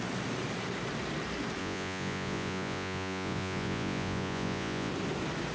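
Several Lionel O-gauge toy trains running at once on metal three-rail track: a steady, even rumble and whir of wheels and electric motors.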